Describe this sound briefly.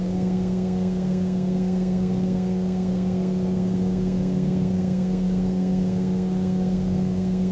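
Magni M24 gyrocopter's engine and pusher propeller droning steadily in flight, a dull, muffled hum with a strong low tone and little high sound. The pitch dips slightly late on.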